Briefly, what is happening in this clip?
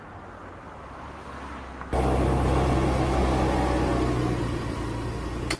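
A motorbike engine draws closer.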